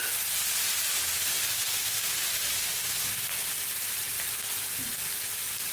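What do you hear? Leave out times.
Chopped onions, tomato and ginger-garlic paste sizzling in hot oil in a metal kadai as they are sautéed.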